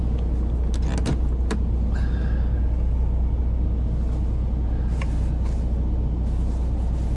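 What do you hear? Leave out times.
Semi truck's diesel engine idling, a steady low hum heard inside the cab. A few sharp clicks and knocks of cups and a lid being handled sound over it.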